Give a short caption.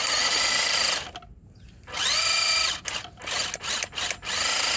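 Electric motor and gearbox of a WPL 1/10 Suzuki Carry RC truck whining in about seven bursts of throttle, the pitch climbing each time the motor spins up. The rear-wheel-drive truck is struggling for grip in snow.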